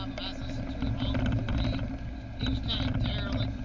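Steady low drone of a car's engine and tyres heard from inside the cabin while driving, with a voice talking in short spells over it.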